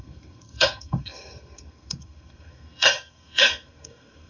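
Spoon knocking and scraping against a slow cooker's crock while spreading cream of chicken soup over the chicken: about six sharp, separate clicks, irregularly spaced.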